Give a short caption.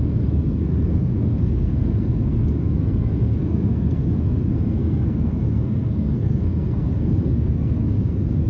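Steady low rumble of a Boeing 737-700's CFM56-7 engines and airflow, heard inside the passenger cabin.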